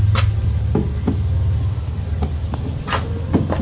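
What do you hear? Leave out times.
Scattered sharp clicks and light knocks from a screwdriver and hands working at the refrigerator's lower rear panel, over a low steady hum.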